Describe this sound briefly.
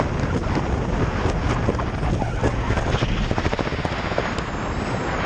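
Wind buffeting the microphone of a skydiver's body-worn camera during a parachute descent: a loud, steady rush with a high hiss.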